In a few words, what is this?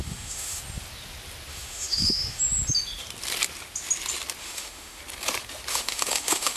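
cabbage leaves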